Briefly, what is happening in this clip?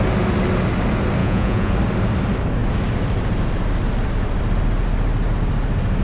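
Car driving in city traffic: steady road and engine noise, with the engine's hum shifting up and down in pitch a few times.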